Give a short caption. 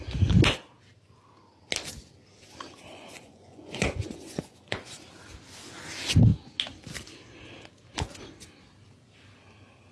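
Hands working in a massage.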